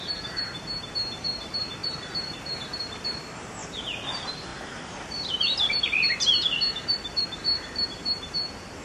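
Birds singing over a faint steady hiss. One bird repeats a short high chirp about three to four times a second, in two runs with a pause between. In the second half a louder burst of tumbling chirps drops in pitch.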